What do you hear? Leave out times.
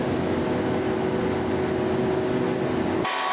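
Steady mechanical hum of structural steel processing line machinery, with a few held tones.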